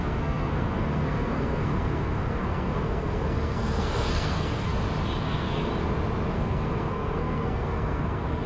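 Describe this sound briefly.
Steady road traffic noise: a continuous wash of passing vehicles, heaviest in a low rumble, with no single event standing out.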